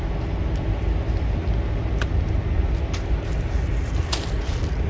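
Steady low rumble of distant highway traffic, with a few faint clicks.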